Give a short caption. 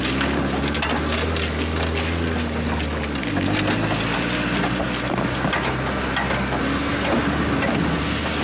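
Farm ute engine running as it drives slowly over a rough paddock, with frequent small rattles and knocks from the body. The engine note shifts a few times.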